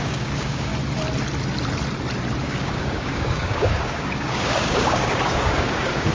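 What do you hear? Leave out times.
Lagoon shore ambience: wind and water noise from small waves in the shallows.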